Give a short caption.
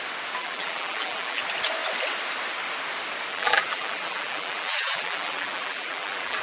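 Steady rushing of a mountain stream.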